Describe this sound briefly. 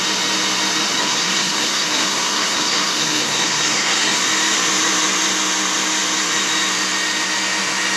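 Mondial Dinâmico 700-watt four-blade blender running steadily at a raised speed, blending papaya, banana and milk into a smoothie.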